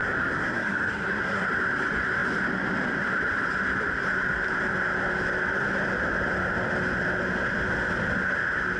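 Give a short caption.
Jet ski running steadily at speed, heard from on board as an even, high-pitched drone over the rush of water.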